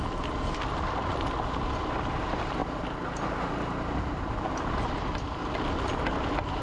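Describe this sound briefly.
A motor engine running steadily under wind noise on the microphone, with a constant low rumble, a faint steady hum and a few scattered clicks.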